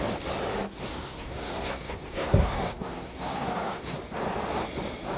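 A knife sawing through a mineral-wool insulation board: soft rasping strokes about once a second, with one low thump about halfway through.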